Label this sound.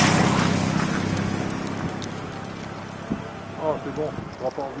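car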